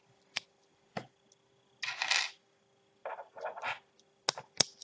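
Plastic LEGO Technic parts being handled and fitted: a few sharp clicks, with two short spells of rustling and rattling in between.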